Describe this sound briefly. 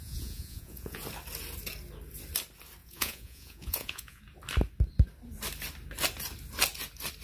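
Kitchen scissors snipping through the carcass of a slaughtered, plucked rooster: a run of sharp snips.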